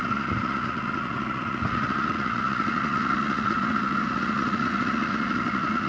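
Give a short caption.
Yamaha snowmobile engine running steadily under a rider.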